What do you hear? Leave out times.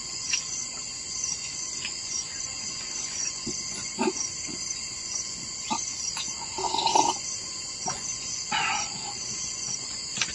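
Steady high-pitched chorus of insects.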